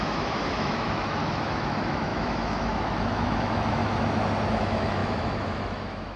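Jet engines of a Boeing 787 airliner running with a steady, loud rush as it rolls on the runway for takeoff. The sound fades out in the last second.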